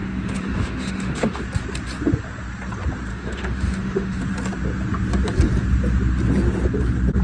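Steady low hum of a boat engine idling, with scattered faint clicks and taps of a knife working a fish on a plastic cutting board.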